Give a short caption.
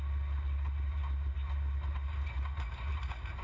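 Off-road buggy's engine running with a loud, steady low rumble, heard from a camera mounted under the rear axle.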